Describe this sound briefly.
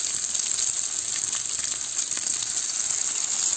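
Green bean patties in egg batter sizzling in hot oil in a frying pan.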